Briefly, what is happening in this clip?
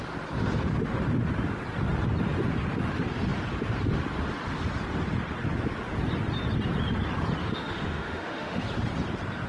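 Wind buffeting the microphone in gusts, with a low rumble that swells several times over a steady engine drone from the ship and tugs.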